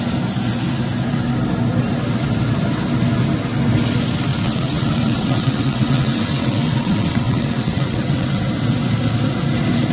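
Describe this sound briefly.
Traeger pellet grill's fan running: a steady low hum with a hiss over it.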